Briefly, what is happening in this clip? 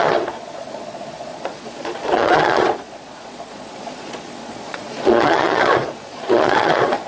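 Domestic electric sewing machine stitching a pants-cuff seam in stop-start runs.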